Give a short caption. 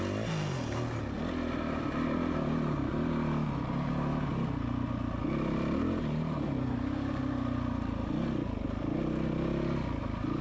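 Yamaha WR450F's single-cylinder four-stroke engine under way off-road, its revs rising and falling constantly with the throttle.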